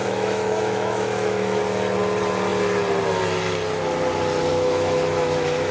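Several full-size demolition derby cars' engines held at high revs as the cars shove against each other, a loud, steady drone whose pitch sags slightly near the end.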